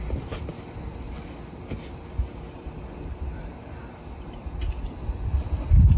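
Crickets chirring faintly and steadily, with low handling noise and a dull low thump about five and a half seconds in.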